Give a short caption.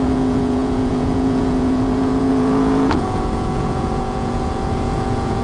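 Yamaha R1's inline-four engine running steadily at cruising speed under heavy wind rush.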